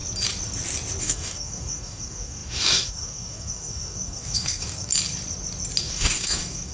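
Crickets chirping in a steady pulsing trill, with a ring of metal keys jangling in a few short bursts, loudest near the end.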